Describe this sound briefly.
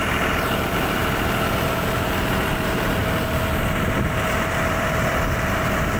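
Tractor-driven stationary thresher running during chickpea threshing: a steady, continuous mechanical drone of the tractor engine and the spinning thresher.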